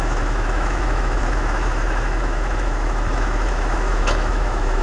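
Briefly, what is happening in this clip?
Heavy diesel engine idling, a steady low rumble.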